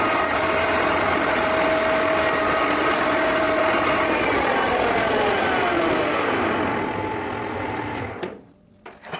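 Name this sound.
lathe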